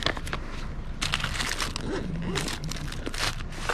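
Paper banknotes crinkling and a fabric waist pouch rustling as cash is sorted for change. It comes as a quick run of short rustles starting about a second in.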